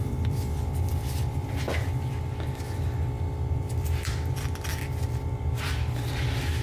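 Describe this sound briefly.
Gloved hands handling the opened starter solenoid.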